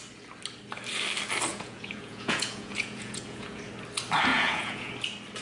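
Close-miked eating: biting and chewing a fried shrimp, then fingers picking through mussel shells in sauce in a glass dish, giving clicks and short wet, crunchy bursts. Under it runs a faint steady trickle of water from an aquarium filter.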